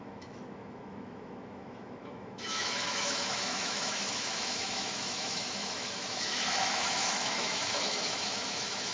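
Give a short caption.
Marinated chicken thighs hitting hot olive oil in a stainless steel sauté pan.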